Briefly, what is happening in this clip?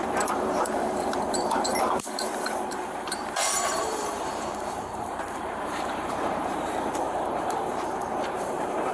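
Heavy trucks' diesel engines running steadily, with a few sharp metallic clicks and clinks from the rigging.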